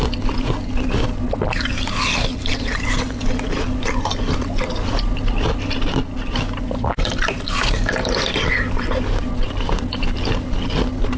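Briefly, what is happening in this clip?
Close-up chewing and crunching of ice frozen in a water bottle: irregular crackles and crunches from the mouth, over a steady low hum.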